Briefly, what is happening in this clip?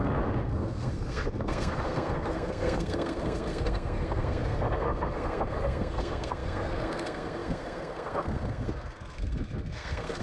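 Wind buffeting the camera microphone over the rumble of a fatbike's wide tyres rolling on dirt and rock, with frequent short knocks and rattles from the bike over rough ground.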